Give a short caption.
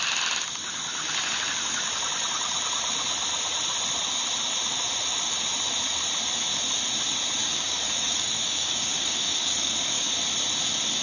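Vacuum cleaner running with a steady high whine, its suction driving a Lego butterfly-valve vacuum engine.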